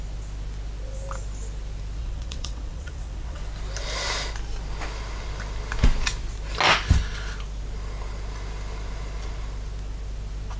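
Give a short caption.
Photo-etch bending tool and small metal hand tools being worked and handled on a bench: quiet scraping and sliding.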